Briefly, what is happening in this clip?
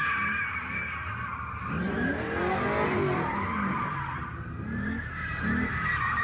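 Ford Mustang spinning donuts.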